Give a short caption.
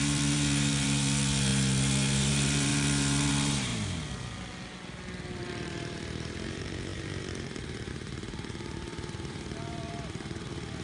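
Radio-controlled model warplane's engine running loudly at high throttle.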